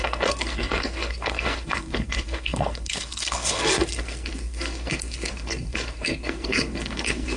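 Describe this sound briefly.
Close-miked eating sounds.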